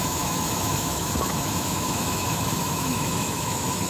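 Large electric wood-cutting band saw running without cutting, its motor and belt drive giving a steady hum with a thin whine over it.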